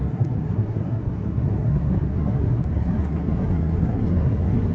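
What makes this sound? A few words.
bus engine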